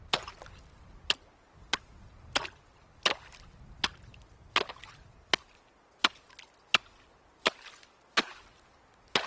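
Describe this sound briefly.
Small hatchet chopping a hole in pond ice.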